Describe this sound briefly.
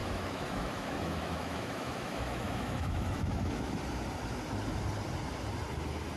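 Steady rush of a small waterfall cascading over sandstone into pools.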